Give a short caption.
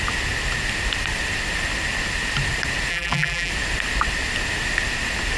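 Steady rushing of a mountain stream, with about a dozen short sharp clicks scattered irregularly through it.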